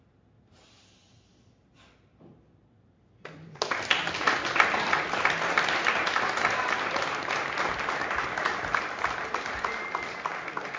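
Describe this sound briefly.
Audience applauding.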